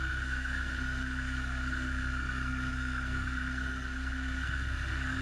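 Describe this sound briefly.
De Havilland Tiger Moth's inverted four-cylinder engine and propeller running steadily in cruising flight, with wind rushing over the wing-mounted microphone.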